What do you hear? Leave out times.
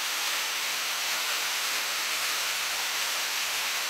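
Artificial curtain waterfall: a thin sheet of water falling down a stone wall and splashing into the pool below, heard close up as a loud, steady hiss.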